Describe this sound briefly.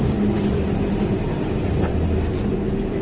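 Steady low hum of an engine running in the background.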